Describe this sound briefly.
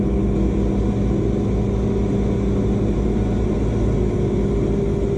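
Compact track loader's diesel engine running steadily as the machine drives and turns on its rubber tracks, with small changes in engine speed.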